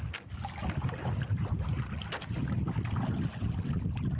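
Wind buffeting the microphone as a loud, uneven low rumble, with a few sharp clicks from the fishing hook and line being handled.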